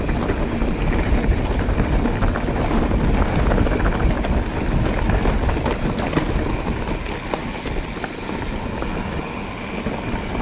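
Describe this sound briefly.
Mountain bike riding down a dirt trail: wind buffeting the microphone over a steady rumble of tyres on the ground.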